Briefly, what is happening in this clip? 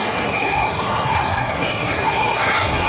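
Basketball dribbled on a hardwood court, with short sneaker squeaks as players move, over steady crowd chatter in a large gym.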